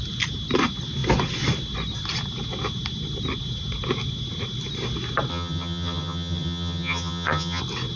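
A person chewing a cracker topped with fried herring, with scattered small crunches and mouth clicks. A steady low hum and a faint high whine run underneath, and a breathy rush of air comes near the end.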